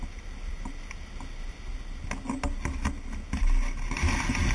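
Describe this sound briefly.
Wind and handling noise on a GoPro's microphone as its wearer walks: a steady low rumble.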